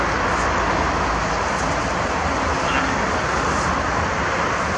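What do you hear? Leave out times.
Steady outdoor rushing noise with a low rumble underneath, even throughout and with no distinct events.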